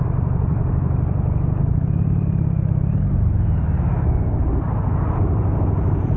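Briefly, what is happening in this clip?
Motorcycle engine running, its note rising and falling several times, with road traffic passing.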